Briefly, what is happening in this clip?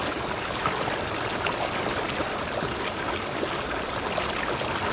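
A small mountain stream pouring over a rock ledge into a pool among boulders: a steady, even noise of running water, with an occasional brief splash standing out.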